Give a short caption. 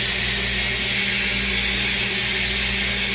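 Water hissing steadily as it sprays from a leaking copper ice-maker supply line into plastic buckets, with a low steady hum underneath.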